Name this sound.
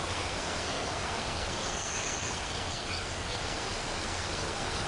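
ambience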